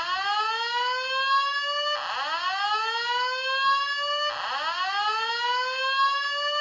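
Simplex 4903-series speaker strobe sounding a fire alarm whoop tone: a pitch sweep that rises and restarts about every two and a half seconds, four times over. It starts abruptly and is the alert tone of a voice evacuation signal set off by the pulled station.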